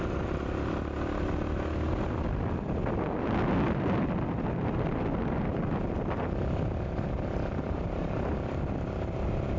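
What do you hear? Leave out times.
Steady road and engine noise of a moving car, with wind rushing over the microphone.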